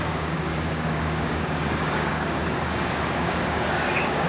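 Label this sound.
diesel locomotive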